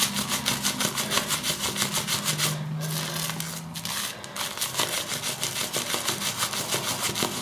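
Lathered horsehair shaving brush being squeezed and worked through the fingers: quiet, quick, even strokes of wet creamy lather, several a second.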